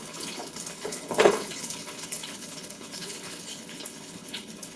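Hot chicken wings and their oil sputtering and crackling faintly in an air fryer basket as it is pulled open. A brief louder noise about one and a half seconds in as the basket slides out.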